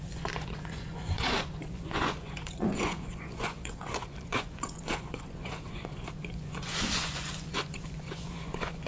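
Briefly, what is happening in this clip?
Close-up chewing of a fried chicken sandwich.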